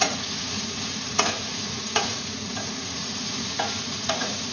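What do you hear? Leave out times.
Sliced bitter gourd (ampalaya) sizzling in a stainless steel frying pan while it is stirred with a spatula, with irregular sharp clicks of the spatula knocking against the pan over a steady frying hiss.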